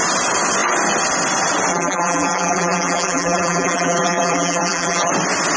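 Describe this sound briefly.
Steady rushing noise of a dust-suppression rain gun's water jet spraying.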